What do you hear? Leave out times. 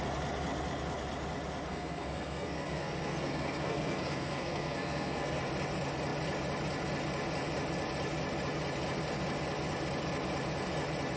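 Diesel-electric freight locomotive engine running directly below with a steady low throb as the train starts to pull slowly out of the station.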